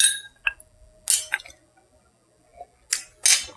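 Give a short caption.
A long metal bar spoon stirring in a glass.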